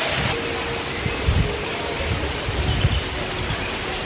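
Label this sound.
outdoor ambience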